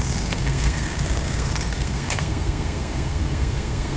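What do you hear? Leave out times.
Hands handling an iPhone 14 retail box: fingers and fingernails rubbing and tapping on the cardboard as it is turned over, with a handful of sharp clicks scattered through.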